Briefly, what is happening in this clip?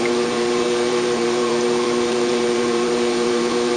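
Electric potter's wheel motor running with a steady hum of several pitches, a few short clicks along the way.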